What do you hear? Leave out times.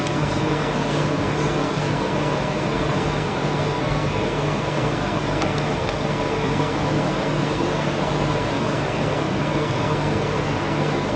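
Steady mechanical hum of a rolled ice cream cold-plate machine's refrigeration unit running, an even drone with a few constant pitched tones.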